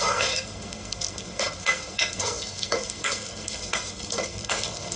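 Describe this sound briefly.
A steel spoon stirring and scraping cashews, raisins, cumin and peppercorns frying in oil in an aluminium pressure cooker: a steady low sizzle under frequent, irregular clicks and scrapes of the spoon against the pot.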